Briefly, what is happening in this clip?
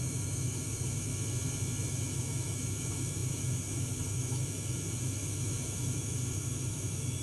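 Small liquid-circulation pump running steadily in a bucket of water, with a low hum.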